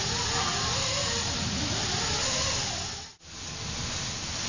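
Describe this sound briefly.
Airbrush hissing steadily as compressed air sprays paint, its level rising and falling a little.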